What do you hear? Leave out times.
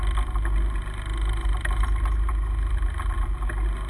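Steady low rumble and wash of a sport-fishing boat running on the open sea.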